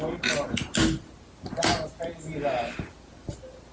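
A few faint sharp clicks, the two loudest about one second and just under two seconds in, among quiet handling noise and a faint murmured voice.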